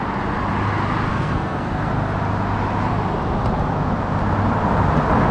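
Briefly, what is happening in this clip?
Steady road traffic on a city street, cars passing one after another with their engines and tyre noise.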